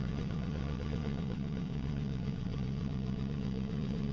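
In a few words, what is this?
car engine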